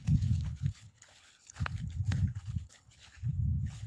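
Wind buffeting a phone microphone in open fields: irregular low rumbling gusts that come and go, with a couple of sharp clicks about two seconds in.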